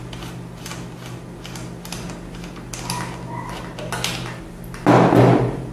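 Small metallic clicks and scrapes as a Chinese PCP air-rifle valve is unscrewed by hand from its threaded bushing on the rifle frame, with two louder knocks about four and a half seconds in. A faint steady hum lies underneath.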